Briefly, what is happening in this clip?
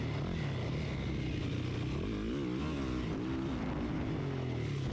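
450cc four-stroke motocross bike engine heard from onboard, revving up and dropping back over and over as the rider works the throttle and gears.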